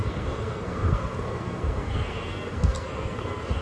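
Water pouring into the drum of a Haier top-loading washing machine as it fills, a steady rushing, with a couple of low thumps.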